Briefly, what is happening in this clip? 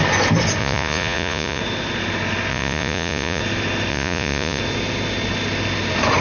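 Mini excavator's diesel engine running steadily under hydraulic load, with scattered metal clanks and knocks as the machine levers itself up onto a dump truck's bed.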